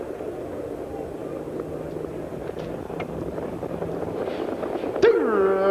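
Steady background noise at a harness racetrack. Near the end, the race announcer's voice comes in with a long, drawn-out word as he begins calling the start.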